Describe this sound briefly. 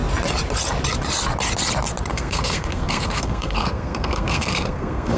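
A metal spoon stirring in a metal camping mug, rapid clinks and scrapes against the mug's sides.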